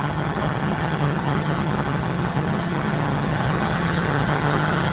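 Steady outdoor street noise, road traffic with a constant low hum, and no sharp events standing out.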